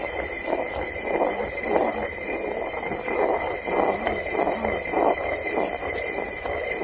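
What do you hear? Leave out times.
Stone hand quern grinding rice.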